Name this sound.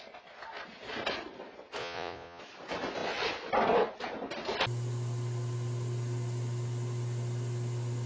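bathtub pump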